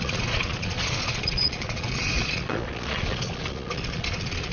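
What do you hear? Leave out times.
Bicycle rolling along a dirt track, its rear freewheel ratcheting as it coasts over low tyre rumble.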